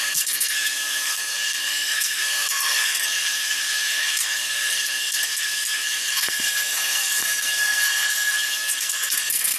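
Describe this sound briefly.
Electric arc welding on a steel conduit frame.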